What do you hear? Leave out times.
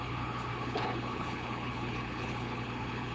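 Rear-loader garbage truck idling with a steady engine hum and a hydraulic whine that shifts pitch several times as the packer runs.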